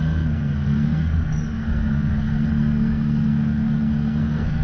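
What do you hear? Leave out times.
Diesel engine of a CAT 615C elevator scraper running under load, heard from inside the cab, its pitch sagging and recovering a few times.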